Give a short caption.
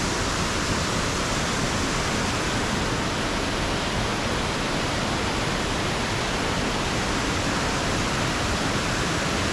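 Waterfall pouring: a steady, loud rush of falling water that stays the same throughout.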